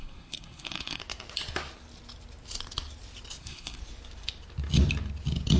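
Wood carving knife slicing into a block of ficus wood: a run of small, irregular cutting crackles and scrapes as the blade shaves the fibres, with two louder thumps near the end.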